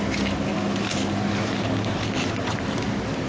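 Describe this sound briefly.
A Siamese kitten biting, clawing and kicking at a small toy cowboy hat on a bedspread: scattered small clicks and rustles.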